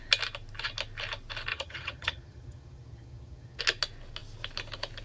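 Light clicks and rattles of a mini stepper's metal tension-adjustment bracket and threaded bolt being handled and tried for fit. The clicks come in two runs, with a pause of about a second and a half between them.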